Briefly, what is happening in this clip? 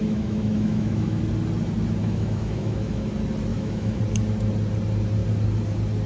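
A motor running steadily with a low, even hum that swells and eases slightly, with a few faint clicks.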